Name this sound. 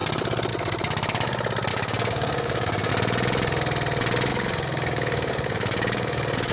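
diesel engine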